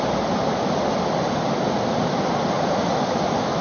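Steady rush of white water churning through a slalom course, an even, unbroken roar with no single splashes standing out.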